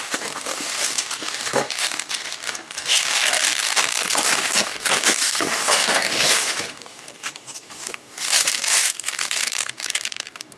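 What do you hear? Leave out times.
Clear plastic bag crinkling in bursts as a skateboard truck is unwrapped from it, with a few sharp knocks between the bursts.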